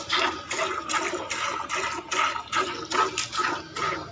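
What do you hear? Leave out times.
Cow being milked by hand.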